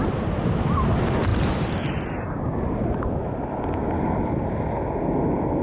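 River rapids rushing in a loud, steady wash of white water, turning duller about two seconds in as the hiss drops away.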